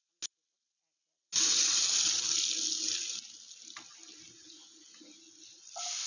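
Hot oil with cumin seeds and whole green chillies sizzling loudly as the tempering is poured onto cooked chickpea curry. The sizzle starts abruptly after a silent gap of about two seconds, dies down, then flares up again near the end.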